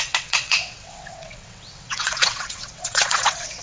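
A bolo knife striking and digging into wet mud in shallow water, working out mud clams: a quick run of sharp wet strikes in the first second, then two short bursts of splashing and sloshing.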